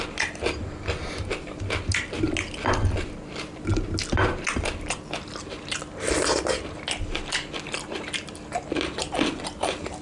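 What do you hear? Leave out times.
Close-miked chewing and biting of a man eating rice, curry and salad by hand, with irregular crunches and clicks, and fingers tapping on the plate.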